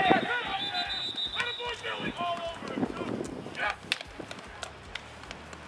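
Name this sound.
shouting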